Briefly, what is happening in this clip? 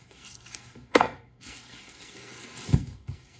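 A cardboard parcel being cut open and unpacked: a blade slicing packing tape, with bursts of cardboard rubbing and scraping. Several sharp knocks are heard along the way, and a hard plastic carry case is lifted out.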